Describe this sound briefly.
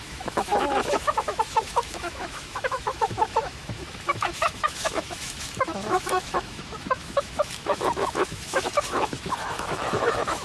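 A flock of backyard chickens clucking and chattering continually, with many quick taps as they peck at a pumpkin.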